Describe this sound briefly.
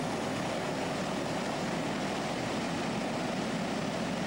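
SRN4 hovercraft's Rolls-Royce Marine Proteus gas turbines driving its propellers and lift fans, running loudly as a steady rushing roar.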